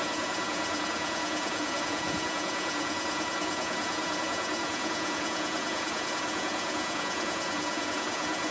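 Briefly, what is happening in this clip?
Graco Magnum ProX9 electric airless paint sprayer running steadily, its piston pump making an even mechanical hum with a steady high whine.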